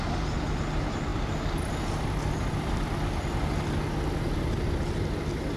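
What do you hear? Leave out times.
Large Polferries car ferry's engines running with a steady low rumble and hum as the ship moves slowly past the quay.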